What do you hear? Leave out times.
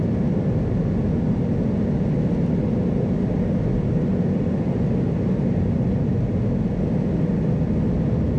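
Steady cabin noise inside an Airbus A320 climbing after takeoff: a constant low hum of the engines and rushing air, unchanging throughout.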